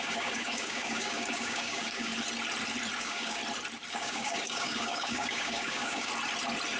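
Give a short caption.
Spiral cascade garden water feature running: water falling in many thin streams down the spiral and splashing steadily into the basin at its foot.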